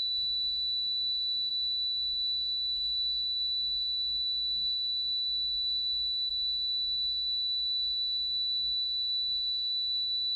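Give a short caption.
Loud bars-and-tone test signal from a videotape: one steady, unwavering high-pitched sine tone.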